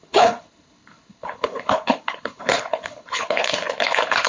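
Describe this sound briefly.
Small cardboard blind box being torn open by hand.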